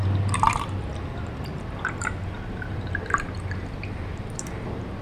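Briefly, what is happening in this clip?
Water poured from a glass into a small glass jar, trickling and dripping with scattered plinks and small splashes as small fish are tipped in. A faint steady low hum runs underneath.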